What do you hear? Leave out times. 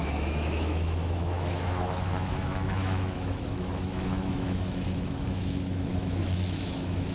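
Cessna Grand Caravan's single turboprop engine running as the aircraft taxis past: a steady propeller drone with a turbine whine.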